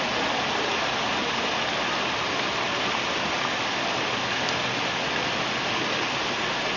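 Steady rushing splash of a tiered stone fountain's falling water.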